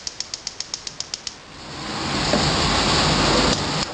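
Gas stove's spark igniter clicking rapidly, about seven clicks a second for a second and a half, as the burner is lit under the pot. Then a steady hiss from the burner swells up and cuts off suddenly near the end.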